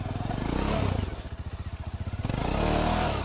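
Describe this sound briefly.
Motorcycle engine running under load over rough dirt.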